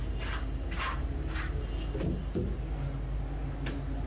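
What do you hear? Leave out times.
Light clicks and knocks of household things being handled.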